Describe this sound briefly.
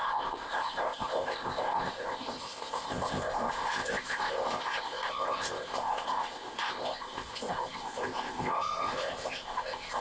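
Chickens clucking: many short clucks and calls, with a few sharp clicks.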